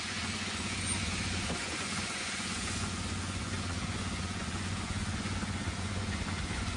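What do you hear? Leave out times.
Auto-rickshaw's small engine running steadily as the vehicle drives, heard from the passenger seat over an even hiss of rain and wet road.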